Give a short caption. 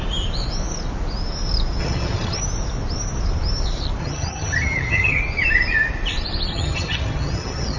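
Small birds singing.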